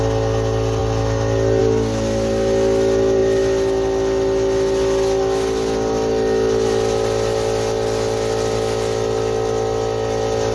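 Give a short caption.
Air compressor running steadily, its motor hum wavering slightly in pitch, under the hiss of a compressed-air paint spray gun spraying paint onto a wooden cabinet.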